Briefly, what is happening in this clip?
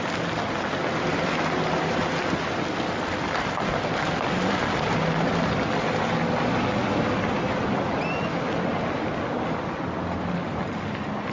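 A hearse and police cars driving slowly past: a steady wash of engine and tyre noise.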